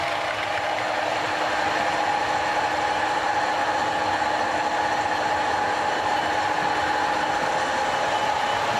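Model trains running on a layout: a steady mechanical running noise with a constant whine.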